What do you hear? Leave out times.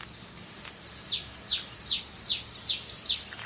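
A songbird singing the same phrase over and over.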